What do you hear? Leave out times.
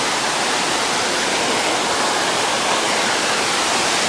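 Steady rushing hiss of a waterfall, falling water heard across the gorge.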